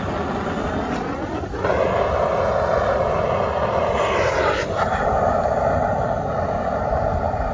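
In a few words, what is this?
gas torch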